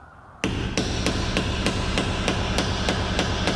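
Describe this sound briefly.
Hand hammer striking a steel punch held against the staked rear axle nut of a BMW E39 hub.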